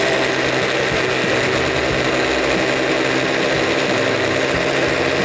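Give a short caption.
Small countertop blender motor running steadily, puréeing cooked carrots and potatoes with oil and water.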